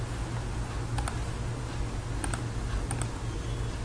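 A few sparse, sharp clicks of a computer mouse, about five in all, as a circle is drawn and dimensioned in CAD software, over a steady low electrical hum.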